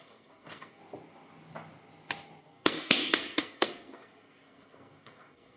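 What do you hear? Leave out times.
Soft, sticky bread dough being kneaded by hand in a stainless steel bowl: irregular wet slaps and squelches with sharp knocks as the dough is worked and thrown against the bowl, loudest in three longer spells.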